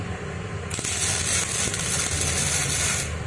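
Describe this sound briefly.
Flux-core MIG welding with no shielding gas on a Daiden MIGi 130: the arc crackles and hisses in five bursts.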